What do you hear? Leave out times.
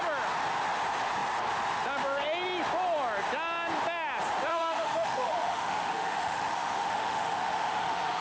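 Stadium crowd cheering in a steady roar, with shouted voices rising out of it now and then.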